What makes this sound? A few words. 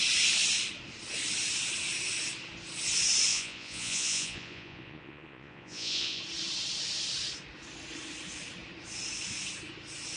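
hiss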